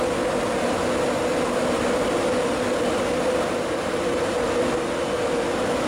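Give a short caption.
Class 91 electric locomotive pulling slowly out of a station, its electrical equipment giving a loud, steady hum with several fixed tones.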